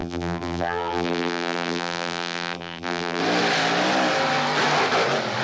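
Two monster trucks' engines launching at full throttle about half a second in, revving up sharply, then running hard as the trucks race side by side; the loud engine noise dips briefly near the middle, then carries on.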